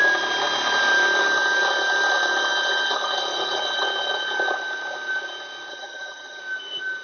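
Pneumatic air drill running at speed with a steady high-pitched whine, drilling the aluminium trailing edge of an aircraft flap. It starts suddenly and stops suddenly near the end.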